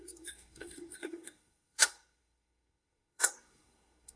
Light switch fluorescent flickering electric bulb BANFF 190107
Fluorescent light fixture flickering on and off.
flicker, fluorescent, light, switch